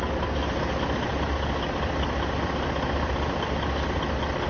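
Semi-truck diesel engine idling, a steady low drone.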